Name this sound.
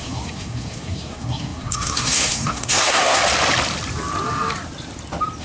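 cast net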